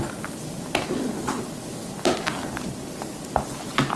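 Silicone spatula folding chiffon cake batter in a glass mixing bowl: quiet, soft working of the batter with three sharp knocks against the glass, about a second and a quarter apart, the middle one loudest.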